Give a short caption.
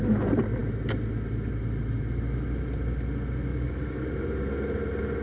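Car driving at low speed, its engine and road noise a steady low hum heard from inside the cabin.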